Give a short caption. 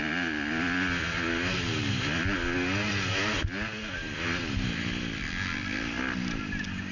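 Motocross bike engine revving up and down over and over as it is ridden hard around a dirt track, with a steady rushing noise and scattered short knocks throughout.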